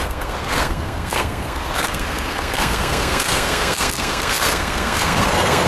內埤灣, 南方澳, Su'ao Township - Sound of the waves
Sound of the waves, At the beach
Zoom H6 MS+ Rode NT4
Yilan County, Taiwan